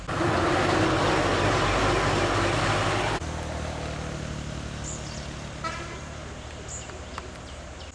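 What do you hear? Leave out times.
Road traffic.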